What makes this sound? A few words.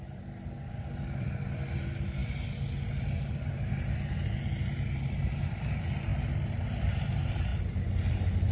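tank engine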